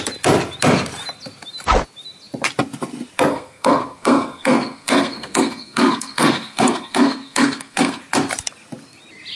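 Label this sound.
chisel and impact driver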